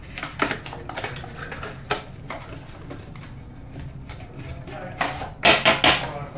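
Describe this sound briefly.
A cardboard trading-card box being handled and opened by hand: scattered clicks and knocks of the box and its lid.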